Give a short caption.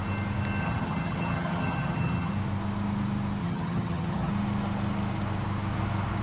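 Car engine idling, heard from inside the cabin as a steady low hum.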